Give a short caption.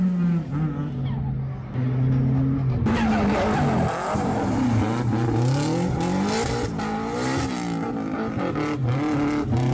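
Drift cars' engines revving hard.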